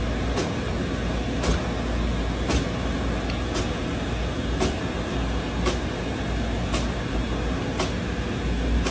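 HP printer running as it prints, a steady mechanical hum with a regular click about once a second.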